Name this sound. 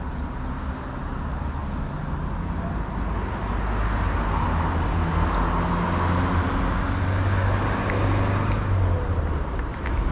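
traffic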